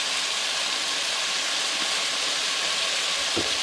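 Potato, onion, tomato and green chile frying in oil in a pot: a steady sizzle. A short light knock comes near the end.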